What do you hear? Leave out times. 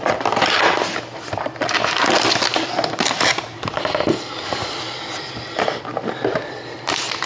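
Plastic shrink-wrap being torn and crinkled off a sealed trading-card box.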